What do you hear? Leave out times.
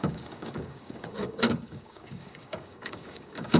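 Irregular plastic clicks, knocks and rattles in uneven bursts with short pauses, from a front door lock actuator being lifted, twisted and worked free of the window glass guide hook inside a car door.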